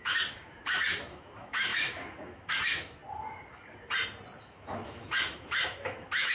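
A sparrow chirping: a series of short, separate chirps, roughly one a second, some coming in quick pairs.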